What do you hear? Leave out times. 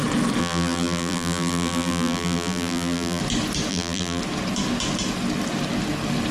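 Tomato masala sizzling and frying in oil in the open inner pot of an electric pressure cooker, with a steady low drone underneath.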